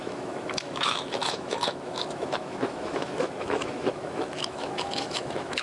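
A person chewing and biting into food close to a clip-on microphone, eating fried snacks and a burger: many short, crackly crunching and smacking clicks, irregular and without pause.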